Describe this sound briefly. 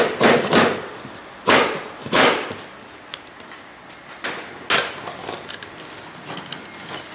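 A small hammer tapping glass pieces and metal came snug into a stained-glass panel.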